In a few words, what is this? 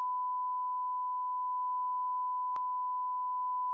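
test tone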